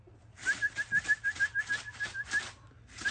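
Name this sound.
whistle and feed can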